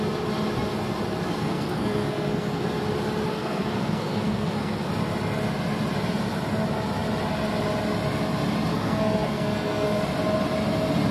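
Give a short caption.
Tractor engine working under load while its forage chopper cuts and blows Napier grass, a steady drone with a few held tones over a rushing noise.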